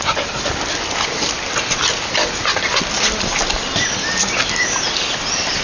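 A puppy panting as it moves about, with irregular short scuffs and rustles from its paws on dry dirt.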